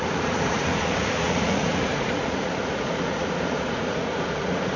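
Electric blower on a small forge running steadily, blowing air hard through the fire with both air orifices open for maximum heat.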